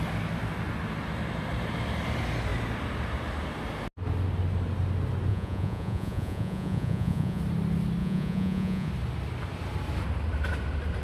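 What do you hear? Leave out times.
Road traffic: steady engine and tyre noise of passing motor vehicles.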